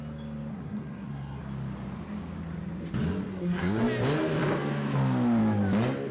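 Car engine, most likely the lowered Honda Civic sedan as it passes close by, running steadily at first and then revved up and down several times from about halfway through, loudest as it goes past.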